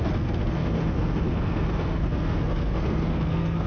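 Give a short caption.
Honda CBR650R's inline-four engine running at a steady cruising note under the rider, held to moderate revs during its break-in, with wind and road noise around it.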